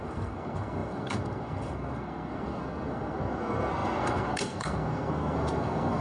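Hand staple gun firing three times, about a second in and twice close together near the end, tacking a pre-made flashing corner to plywood sheathing, over a steady background hum.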